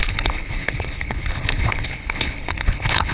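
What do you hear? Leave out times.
Mountain bike riding fast over a rough dirt trail: steady tyre and wind noise, broken by frequent sharp clicks and rattles as the bike jolts over bumps.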